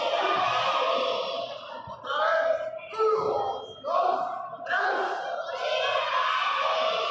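A group of judo students shouting together in long, drawn-out calls, with many voices at once and short breaks between the shouts.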